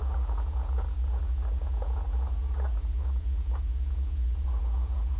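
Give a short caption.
Clear plastic wrapping crinkling and rustling by hand as a bagged model-kit part is opened.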